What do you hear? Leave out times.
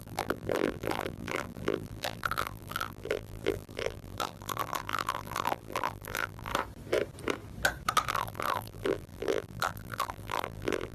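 Chalk being bitten and chewed close to the microphone.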